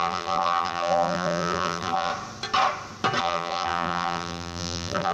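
Long-handled metal ladle scraping and clanking against a large metal cooking pan while stirring diced carrots frying in oil, with several sharp metal knocks.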